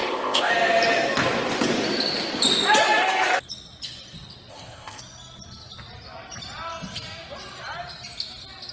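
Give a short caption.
Sounds of a basketball game in a gymnasium: a basketball bouncing on the hardwood court amid shouting and chatter from players and spectators, echoing in the hall.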